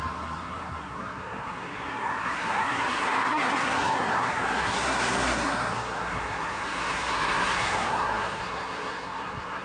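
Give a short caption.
Road traffic: several cars passing by one after another, each rising and fading, over a low engine hum.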